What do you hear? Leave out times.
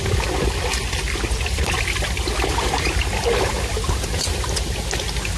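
Shallow water splashing and trickling as a hand moves about in it along a muddy bank, with a few small scattered clicks.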